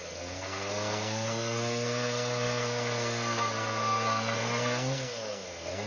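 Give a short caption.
A motor running loudly with a steady pitch.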